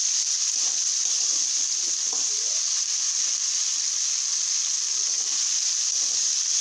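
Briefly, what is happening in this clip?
Sliced onions and ginger-garlic paste sizzling steadily in hot oil in a metal kadai, stirred with a spatula that scrapes against the pan now and then.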